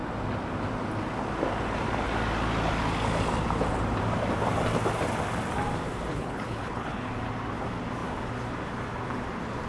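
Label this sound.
car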